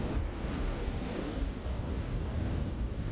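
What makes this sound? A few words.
ocean surf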